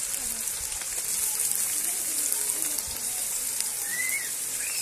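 Sliced onions sizzling in hot oil in a black wok: a steady frying hiss with fine crackles.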